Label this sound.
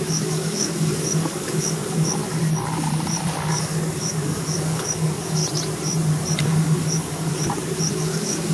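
insect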